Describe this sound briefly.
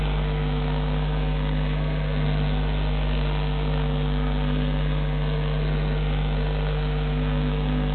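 Steady electrical mains hum, a low drone with a stack of overtones over a constant hiss. It does not change at any point.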